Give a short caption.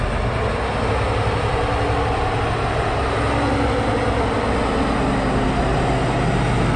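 Heavy farm tractor engine running on a silage bunker.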